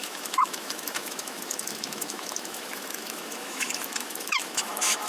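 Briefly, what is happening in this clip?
Close-up eating sounds of a person chewing chewy tteokbokki rice cakes.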